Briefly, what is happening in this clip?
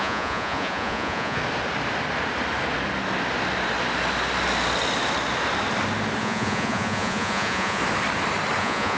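A stationary passenger train giving a steady hum.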